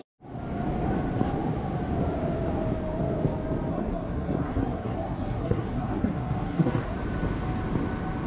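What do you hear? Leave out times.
Outdoor traffic and engine noise in front of an airport terminal: a steady rumble and hiss with a faint wavering whine.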